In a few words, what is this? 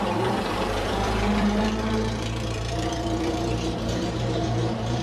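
car engine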